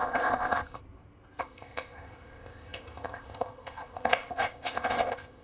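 Small metal parts and a screwdriver being handled inside a radar scanner's metal housing: scattered clicks and clinks, with two short stretches of scraping and clattering near the start and again about two-thirds of the way through.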